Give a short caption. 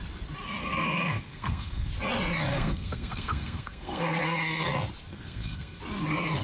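A lion and a warthog fighting.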